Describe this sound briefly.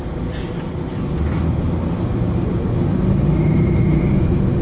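MAN Lions City A21 NL323 city bus's diesel engine idling at a standstill.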